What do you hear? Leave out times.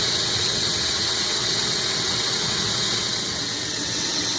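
Cordless drill running steadily as its diamond-tip bit grinds into a bone china teacup, a high-pitched squeal over the motor's whine.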